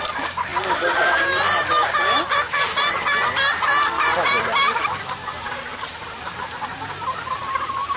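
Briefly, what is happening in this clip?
A flock of chickens clucking and calling over one another, with roosters crowing now and then.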